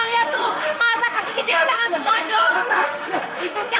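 Several people yelling and crying out over one another, high-pitched and overlapping so that no words stand out.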